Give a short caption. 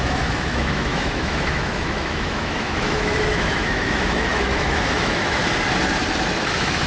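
Road traffic.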